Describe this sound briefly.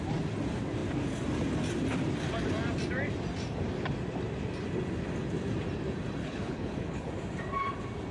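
Freight train cars rolling past close by: a loud, steady rumble of steel wheels on the rails, with a few brief faint squeals from the wheels.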